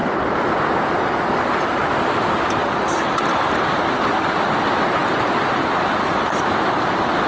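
Fast mountain river rushing over rocks, a steady even rush of water, with a few light clinks of a metal spoon against the camping cooking pot.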